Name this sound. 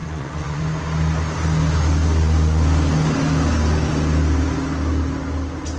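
vehicle engine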